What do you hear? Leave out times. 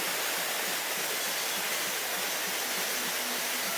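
Steady rush of water from a wide curtain waterfall pouring over a long wall and splashing into a shallow pool.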